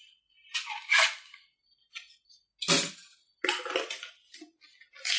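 Handling noise from a large RC model jet airframe being turned over and set down on a workbench: a few separate sharp knocks and short scraping rustles, the loudest about two and a half seconds in.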